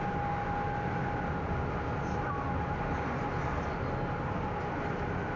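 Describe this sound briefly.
Steady road and wind noise inside a vehicle cruising at highway speed, a constant rumble with a steady high-pitched whine running through it.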